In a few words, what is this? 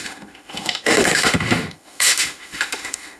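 toy pieces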